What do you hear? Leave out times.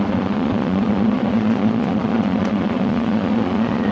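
Semi truck's diesel engine running steadily with a constant low hum.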